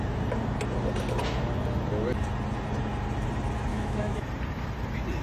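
Steady low rumble of vehicle noise with faint voices in it; a man starts speaking near the end.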